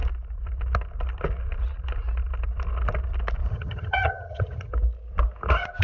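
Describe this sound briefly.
Wind noise buffeting a bike-mounted camera's microphone over the rattle of a Giant Trance 27.5 mountain bike rolling over a rough grass track and gravel, with frequent knocks from bumps.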